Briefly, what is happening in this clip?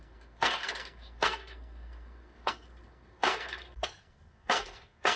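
Cleavers chopping on round wooden chopping blocks.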